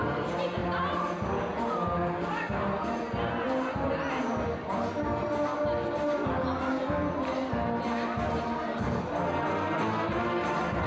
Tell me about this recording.
After the Maienzug, people are strolling through the city, listening to bands, which are playing now rather light tunes.